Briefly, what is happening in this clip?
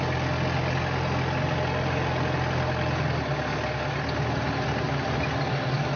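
Wheel loader's diesel engine running steadily, heard from inside the cab.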